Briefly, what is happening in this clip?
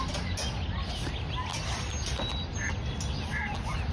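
An owl caught in welded-wire fencing flapping and struggling, with scattered rattles and knocks of the wire as gloved hands work it loose.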